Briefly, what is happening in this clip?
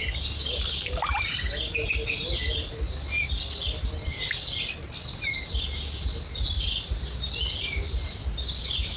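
Mangrove swamp ambience: a steady high-pitched insect drone with many short bird chirps scattered throughout, over a faint low rumble.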